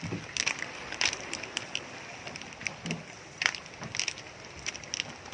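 Footsteps crunching over rough shoreline rocks: irregular sharp clicks and a few soft knocks.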